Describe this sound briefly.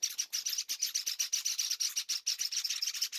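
Six-week-old Java finch (Java sparrow) chicks begging for food: a dense, rapid, high-pitched chorus of begging calls.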